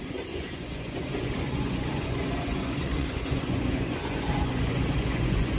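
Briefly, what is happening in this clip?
Steady low rumble of running workshop machinery with a faint hum.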